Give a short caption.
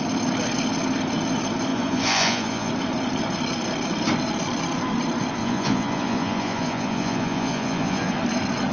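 Truck engine idling steadily.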